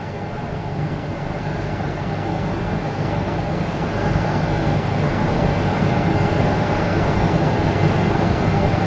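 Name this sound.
hum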